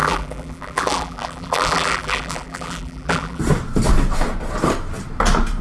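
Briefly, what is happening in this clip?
Hockey card packs and boxes being torn open by hand, with the wrapper crinkling and cards shuffled and handled: an irregular run of short tearing and crackling noises, louder in a few spells.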